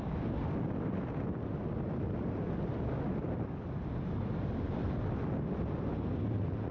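Wind noise from the airflow of a paraglider in flight buffeting a camera microphone: a steady, loud, low rushing without a break.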